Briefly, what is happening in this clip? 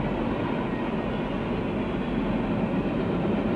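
Freight train cars (tank cars, covered hoppers and gondolas) rolling past at steady speed.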